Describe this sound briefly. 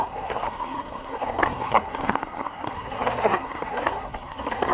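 Calibre Triple B mountain bike descending dirt singletrack at speed.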